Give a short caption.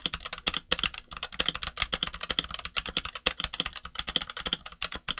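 Redragon K530 Pro mechanical keyboard with lubed Redragon Brown tactile switches and OEM-profile doubleshot ABS keycaps being typed on fast and continuously. A few separate key clicks come first.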